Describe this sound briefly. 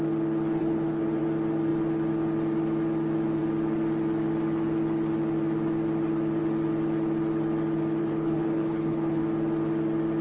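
RAF 2000 gyroplane in cruise flight, heard from the cockpit: a loud, steady drone of the engine and propeller that holds one pitch throughout, over a rush of air.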